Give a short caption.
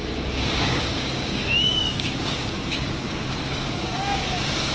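Steady low drone of sugar factory machinery and idling heavy vehicles in a cane yard, shifting in level now and then, with voices calling out briefly here and there.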